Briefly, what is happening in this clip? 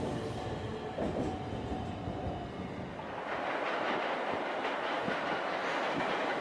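JR Central electric commuter trains pulling into a station, wheels clattering over the rails.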